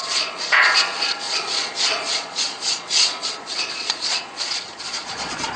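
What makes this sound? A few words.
steel bumper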